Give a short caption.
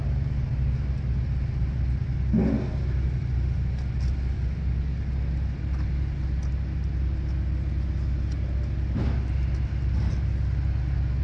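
Caterpillar C7 7.2-litre inline-six turbo diesel of a Chevrolet C6500 truck idling steadily.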